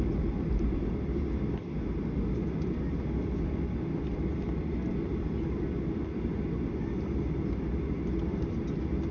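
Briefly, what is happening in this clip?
Cabin noise of a Boeing 737-800 taxiing, its two CFM56-7B26 turbofans at low taxi power: a steady low rumble heard from inside the cabin.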